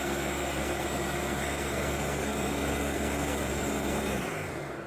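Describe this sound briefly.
Ninja Professional Plus countertop blender running steadily at high speed through a liquid mix of cream and sweetened condensed milk.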